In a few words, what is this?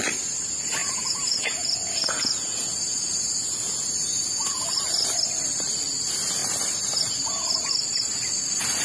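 insects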